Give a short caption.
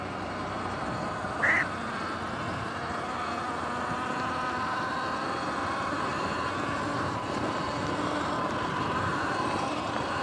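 Sur-Ron Light Bee electric dirt bike riding over grass and dirt: a steady motor and drivetrain whine over tyre and ground noise.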